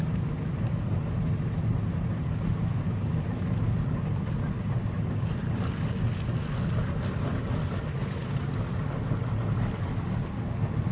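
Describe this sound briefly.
Boat engine running steadily underway: a constant low hum that holds at one level.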